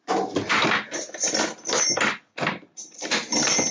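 Keys rattling in the lock of a back door as it is unlocked and opened, a run of clicks and metallic rattles with the handle and door being worked.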